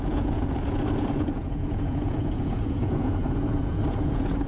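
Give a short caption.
Electric drivetrain of a 1/14-scale Tamiya RC truck running on a concrete sidewalk: a steady motor and gear hum over tyre rumble, heard from on board.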